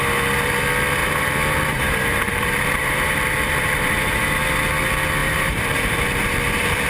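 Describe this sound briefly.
Twin-cylinder race motorcycle engine run hard, heard from on board with heavy wind rush; its pitch climbs and drops several times as the bike accelerates and slows for corners.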